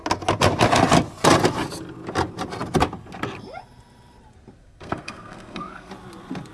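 VHS cassette being loaded into a VCR: a quick run of mechanical clicks and clunks, then after a short pause fainter clicks, a brief rising whir and a final click.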